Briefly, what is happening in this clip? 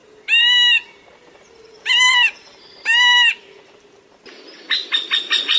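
Woodpecker calls: five separate, ringing, arched calls.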